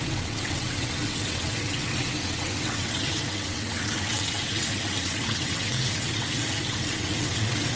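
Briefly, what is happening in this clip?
Tap water running into a sink and over a film negative that is being rinsed and rubbed by hand.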